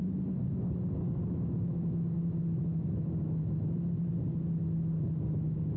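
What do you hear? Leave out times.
2006 Suzuki GSX-R1000's inline-four engine running through a full carbon/titanium Yoshimura exhaust, heard from on the bike while riding.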